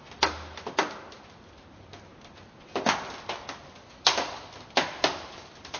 Plazuela de Rosanes, Sueca, Valencia, Spain - Rain dripping on plastic
Water drops falling onto plastic after rain, in the interior courtyard of an apartment block.
Recorded on a Zoom H2n XY mics.